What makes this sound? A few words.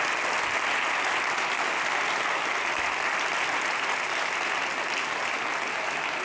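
audience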